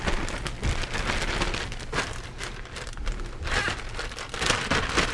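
A plastic zip-top bag of flour and seasoning crinkling in irregular bursts as it is worked by hand to mix it.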